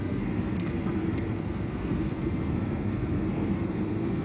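Steady, loud cabin noise of a jet airliner in flight, engines and rushing airflow heard from a window seat, with the flaps extended at low altitude.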